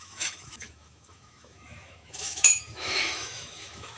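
Dishes being handled: a couple of light knocks, then one sharp clink about two and a half seconds in, followed by a short scraping rustle.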